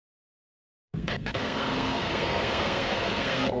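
Silence for about a second, then the steady noise of an Extra 300L aerobatic airplane in flight cuts in suddenly: engine and airflow as heard in the cockpit. A man's voice begins near the end.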